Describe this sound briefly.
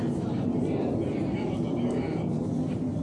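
Loud, steady low rumble of indoor arena ambience with faint, indistinct voices in the background.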